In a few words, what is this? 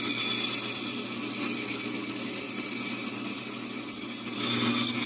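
bandsaw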